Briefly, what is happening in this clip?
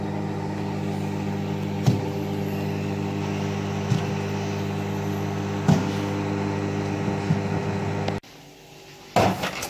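Samsung microwave oven: clattering knocks and a thud as the plate and door are handled.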